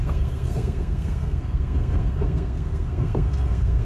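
Tata heavy truck's diesel engine running steadily with a low drone while driving, with a few light knocks and rattles.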